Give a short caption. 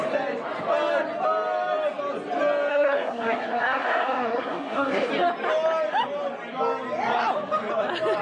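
A group of people chattering, many voices talking over each other at once.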